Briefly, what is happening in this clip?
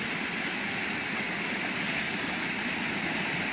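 Steady rush of water pouring over a low spillway into a shallow channel.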